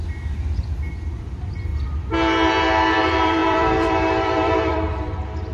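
Diesel locomotive air horn on an approaching train, sounding one long blast of several tones together. The blast starts about two seconds in and lasts nearly three seconds, over a low steady rumble.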